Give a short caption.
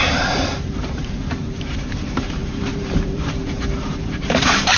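Scattered rubbing, scraping and light clicks of close-up handling, over a steady low hum.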